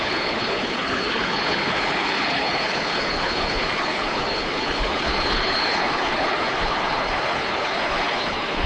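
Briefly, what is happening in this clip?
Boeing 767-400ER's twin jet engines running as the airliner taxis.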